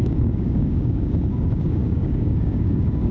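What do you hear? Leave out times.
Loud, steady low rumble of a Boeing 787 Dreamliner's engines and airflow heard inside the cabin during the climb just after takeoff.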